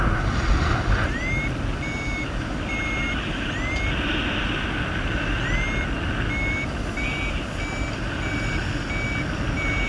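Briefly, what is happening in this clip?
Paragliding variometer beeping.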